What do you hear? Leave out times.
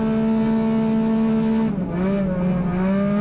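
Arctic Cat side-by-side race car's engine heard from inside the cab, running flat out at a steady high pitch.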